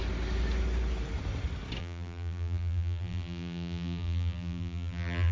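Chevrolet SUV driving away over a dirt track: a low engine rumble with tyre noise that fades as it pulls off, and a louder low rumble rising again near the end.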